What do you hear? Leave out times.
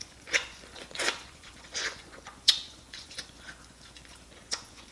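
Close-miked eating.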